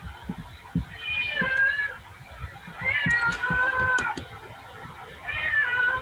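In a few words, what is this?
cat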